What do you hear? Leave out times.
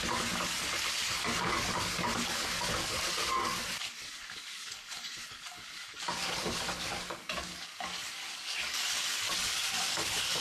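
Spaghetti sizzling in olive oil and pasta water in a stainless steel frying pan while it is stirred and tossed with tongs.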